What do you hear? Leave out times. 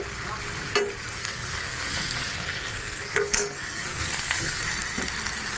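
Mixed vegetables sizzling steadily in a hot pan as they are stir-fried, with irregular scraping clacks of the spatula against the pan as the pieces are tossed.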